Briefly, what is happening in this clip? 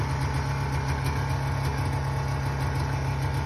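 1981 Yamaha SS 440 snowmobile's two-stroke engine idling steadily at about 2,000 rpm, running well.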